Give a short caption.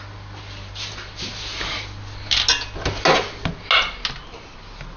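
Socket ratchet backing out the 12 mm bolts of an engine's VTEC spool valve. Scattered clicks and clanks come first.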